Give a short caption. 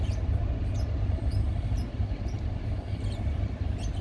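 Boat engine running with a steady low rumble, overlaid with scattered short, high ticks or chirps.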